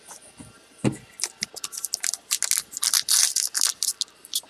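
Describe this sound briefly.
Trading-card pack wrappers crinkling and tearing as packs of 2012 Panini Prizm Baseball are opened by hand, in irregular bursts of crackle.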